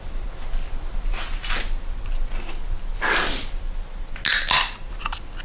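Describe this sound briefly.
Aluminium drink can being opened by its ring-pull.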